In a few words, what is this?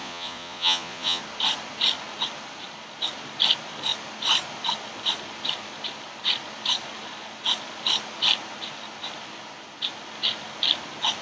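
servo motor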